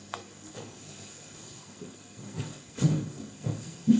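A few light clicks of a plastic toy car being handled, then several dull knocks and bumps about two-thirds of the way through, the loudest near the end.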